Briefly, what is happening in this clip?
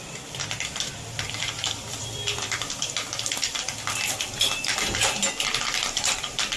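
Mustard seeds, cumin and dried red chillies spluttering in hot oil in a kadai for a tempering.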